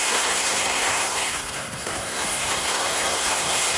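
Telemark skis sliding and carving over groomed snow at speed, a steady scraping rush mixed with wind on the camera microphone, easing briefly about halfway through.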